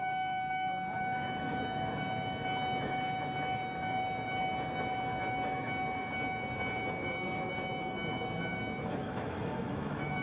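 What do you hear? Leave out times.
Electric commuter train passing over a level crossing.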